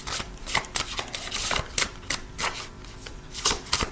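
A tarot deck being shuffled by hand: a quick, irregular run of crisp papery card clicks and flicks.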